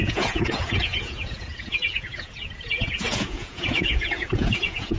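Small birds chirping, with a few faint knocks and handling noises in the first second.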